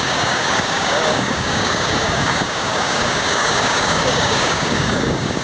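Steady rush of Skógafoss, a large waterfall dropping about 60 m, with wind buffeting the microphone.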